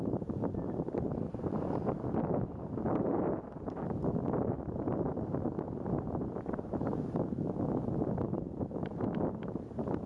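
Wind buffeting the camera's microphone: a loud, rough, gusting rumble with crackles.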